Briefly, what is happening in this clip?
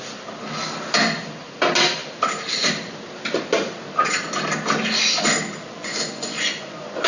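Plastic film-reel holders of a PH-999SN cup-sealing machine being handled and taken apart: scattered clicks and knocks.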